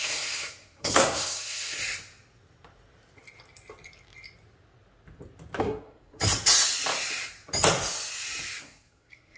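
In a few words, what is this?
rivet gun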